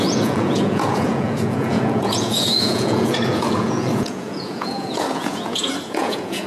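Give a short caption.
Tennis rally.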